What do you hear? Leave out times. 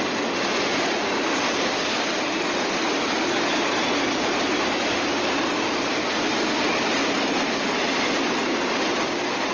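Container freight train wagons rolling past close by: the steady, loud running noise of steel wheels on the rails, with a faint high wheel squeal.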